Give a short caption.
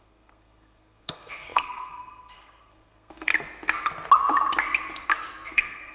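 Short pinging notes, each with a sharp start and a brief ring, played in clusters separated by short silences.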